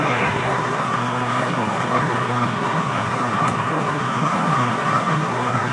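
A steady mechanical hum with a constant tone, engine-like, over outdoor background noise.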